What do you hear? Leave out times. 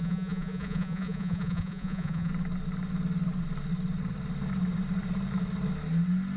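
Engine and pusher propeller of a flying boat (an inflatable boat under a hang-glider wing) running hard while it skims over the water.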